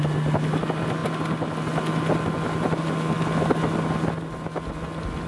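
Marlin 9.9 Pro outboard motor running steadily at speed, driving an inflatable boat across choppy water, with wind buffeting the microphone.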